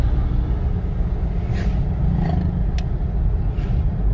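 Steady engine and road rumble heard from inside the cabin of a car driving on a paved highway, with a single sharp click about three seconds in.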